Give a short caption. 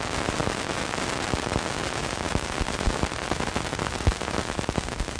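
Saturn's radio emissions recorded by the Cassini spacecraft and played back as sound: a crackling static hiss full of clicks.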